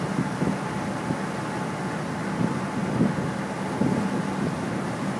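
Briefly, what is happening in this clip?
CityCat catamaran ferry under way: a steady drone from its engines with a faint steady whine over it, and wind buffeting the microphone.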